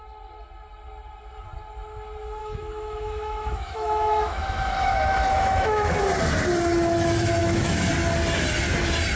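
Train horn sounding one long two-tone blast as a train approaches and passes, both tones dropping in pitch about five and a half seconds in, over the growing rumble and clatter of wheels on the rails. It all cuts off suddenly at the end.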